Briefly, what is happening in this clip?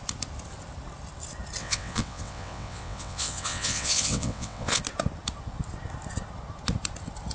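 Scattered sharp snaps and cracks of wood, spaced irregularly, some in quick pairs, over a faint rustling.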